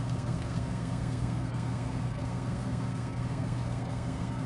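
Steady low hum with a faint hiss over it, unchanging throughout.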